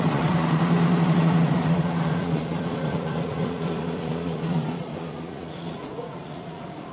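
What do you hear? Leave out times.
Jelcz 120M/3 city bus heard from inside the passenger cabin while under way: a steady engine hum with body rattle.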